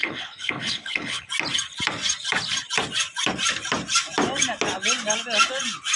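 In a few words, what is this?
scraping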